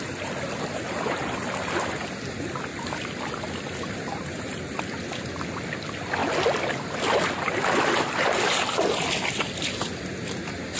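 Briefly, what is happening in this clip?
Water sloshing and trickling over a steady background hiss.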